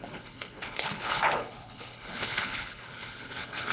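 Small clicks, scrapes and rattles of hands and snips working the twist ties under a gas grill's firebox, with a louder rattle about a second in.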